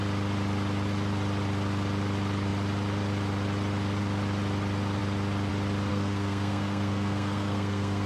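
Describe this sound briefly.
Lawn-Boy self-propelled push mower's engine running at a steady, unchanging speed after its water-flooded carburetor was cleaned and its fuel bowl drained; it runs smoothly.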